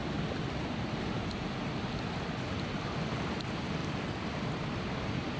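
Fast river rapids rushing steadily. A few faint, sharp ticks come through, from a pick working the pins of a brass Paclock 150 padlock.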